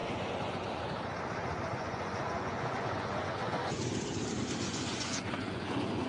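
Engine-driven rice threshing machine running steadily under load, with a brief hiss that rises over it a little past the middle and then stops.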